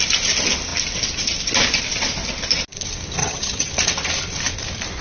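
Footsteps crunching and scuffing on loose stones and gravel, with scattered small clicks and clatters. There is a brief break about three seconds in, after which come more crunching and the snapping rustle of dry sticks being handled on stony ground.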